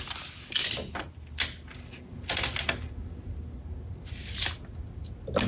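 Irregular sharp clicks and metallic clinks from tools and parts being handled on the engine, plus a short scrape about two-thirds of the way through.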